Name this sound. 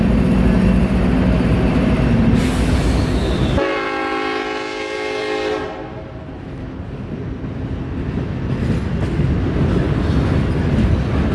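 freight train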